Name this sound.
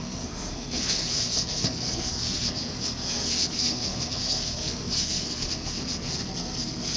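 rubbing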